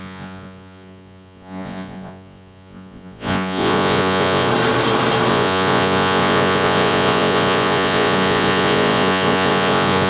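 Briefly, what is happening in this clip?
Bandsaw motor switched on and running steadily with a constant hum.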